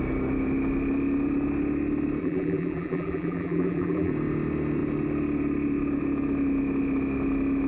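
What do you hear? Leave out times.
Honda CB300F's single-cylinder engine running steadily at an even cruising speed.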